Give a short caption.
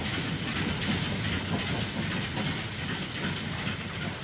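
A long loose-coupled goods train of four-wheel coal wagons rolling past behind a steam locomotive.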